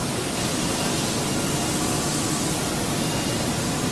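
Steady, even rushing hiss of a guitar-body sanding room, with dust-extraction air and handheld sanders running, and faint high whines coming and going.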